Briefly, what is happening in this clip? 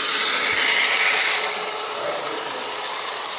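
HO-scale model train running along its track: a steady mechanical whirr of the small electric motor and wheels on the rails.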